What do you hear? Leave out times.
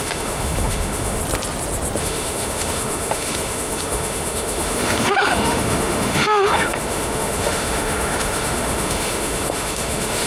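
Steady high chirring of insects such as crickets or cicadas, with scattered faint ticks.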